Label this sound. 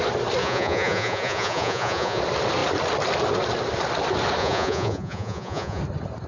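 wind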